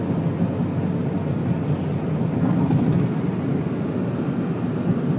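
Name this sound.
car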